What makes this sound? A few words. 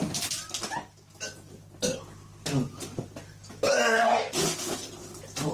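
burp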